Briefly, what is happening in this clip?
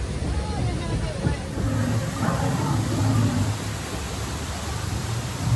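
Rushing whitewater around a river-rapids raft.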